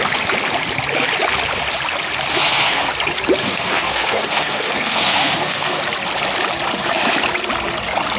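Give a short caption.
Water splashing and churning as a crowd of Nile tilapia thrash at the surface of a floating net cage, feeding. It is a continuous crackling patter with a few louder splashes scattered through.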